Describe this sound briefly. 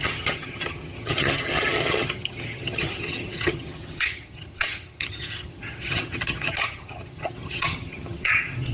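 A plastic bag of dry baking mix crinkling as it is shaken empty into a stainless steel bowl: a dense crackling rustle.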